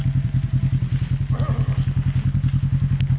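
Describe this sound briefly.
Side-by-side UTV engine running steadily with an even, regular pulse as the machine circles in mud.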